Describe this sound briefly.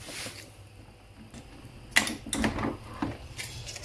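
Plastic clicks and knocks as the brewing-unit lid of a Bosch Tassimo Vivy 2 capsule coffee machine is unlatched and flipped open.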